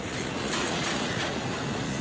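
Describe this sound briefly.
Freight train of double-stack container well cars rolling past: a steady rumble of steel wheels on rail, with repeated clicks and knocks as the wheels cross the rail joints.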